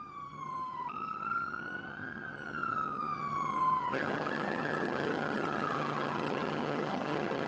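Emergency vehicle siren wailing in slow rising and falling sweeps, fading in at the start. A little under halfway through the sound changes abruptly: a steady wash of background noise comes up and the siren carries on fainter beneath it.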